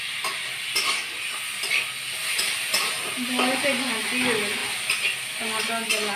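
Tomatoes and onion frying with a steady sizzle in a kadai, while a spatula stirs them, knocking and scraping against the pan every half second or so.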